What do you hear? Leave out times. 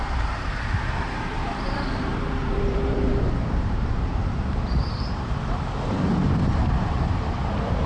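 Street traffic ambience.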